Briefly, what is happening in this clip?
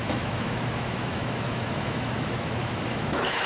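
Steady background hiss and low hum.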